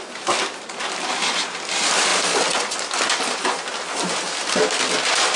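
Packing paper and a brown paper wrapping rustling and crinkling as they are handled and pulled out of a cardboard box, with many short crackles, busiest from about one and a half seconds in.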